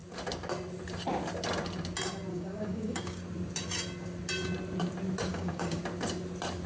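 Steel spoon scraping and clinking against an aluminium kadhai as a thick spice paste is stirred, in quick irregular strokes, a few of them ringing briefly, over a faint sizzle of the paste frying in oil.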